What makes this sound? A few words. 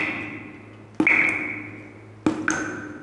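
metal tool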